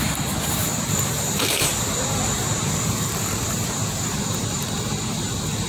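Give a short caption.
Crickets chirring steadily in the background.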